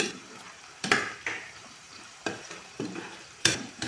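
A cooking utensil stirring and scraping food in a pan, in irregular strokes roughly half a second to a second apart, over a faint sizzle of frying.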